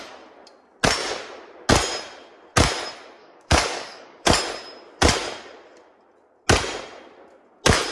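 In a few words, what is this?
rifle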